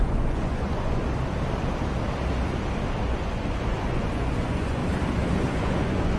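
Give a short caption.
Beach ambience of distant surf washing steadily with wind.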